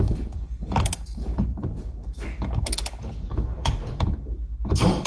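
Ratchet of a click-type torque wrench tightening the steering wheel's centre nut to its first torque setting of 20 ft-lb: a few separate metallic clicks and short ratcheting rasps.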